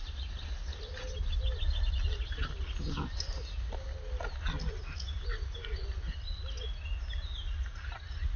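Whippet puppies play-fighting, giving many short yips and whines one after another, over a steady low rumble.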